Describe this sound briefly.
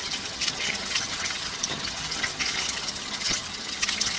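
Homemade fried pies cooking in hot grease.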